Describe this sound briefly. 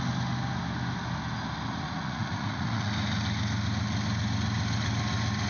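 Diesel-electric locomotives at the head of a BNSF freight train approaching and passing close by.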